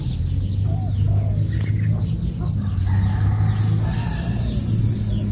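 Chickens and small birds calling in short chirps and clucks, over a steady low hum.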